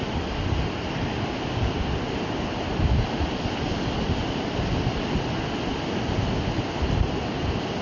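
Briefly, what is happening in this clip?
Ocean surf breaking and washing up the beach in a steady rush, with wind buffeting the microphone in uneven low rumbles.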